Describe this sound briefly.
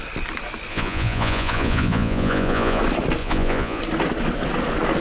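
Electric mountain bike riding down a dirt trail: wind rushing over the microphone, tyres rolling over dirt, and the bike rattling with many small clicks and knocks.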